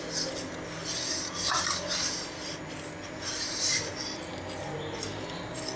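A hand kneading soft maida-and-semolina dough in a stainless steel bowl: faint rubbing and scraping of the dough against the metal, with a brief clink on the bowl about two seconds in.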